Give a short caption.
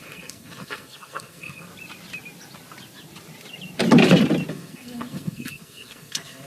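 Small birds chirping, short high calls repeated throughout, over faint footsteps and handling.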